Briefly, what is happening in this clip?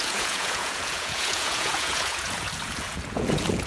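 Wind buffeting the microphone over small lake waves washing onto a gravel shore.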